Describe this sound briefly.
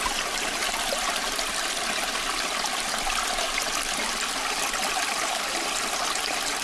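Steady rush of a shallow stream running over rocks, with scattered faint clicks.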